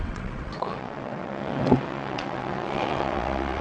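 Footsteps and a few light knocks and creaks on old, rotten wooden floorboards, over a low rumble of wind or handling on the camera microphone.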